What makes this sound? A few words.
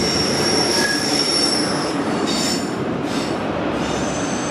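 train wheels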